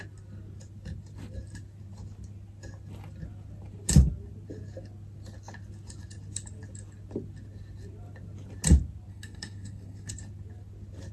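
A salt lamp being handled as its bulb fitting is worked into the base: faint scratching and small clicks, with two louder knocks about four and eight and a half seconds in.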